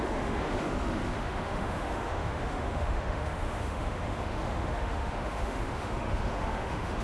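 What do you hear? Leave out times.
Steady road-traffic noise from a busy multi-lane road alongside, mixed with the rush of a moving bicycle's wind and tyres on pavement.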